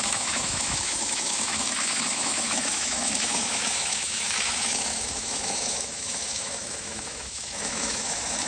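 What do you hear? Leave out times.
Hard jet of water from a garden hose nozzle spraying onto a pool filter and splashing off the concrete: a steady rushing hiss that dips briefly a few times as the spray moves.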